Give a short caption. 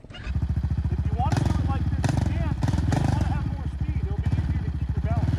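Sport ATV engine revving hard and easing off under the throttle during wheelie runs.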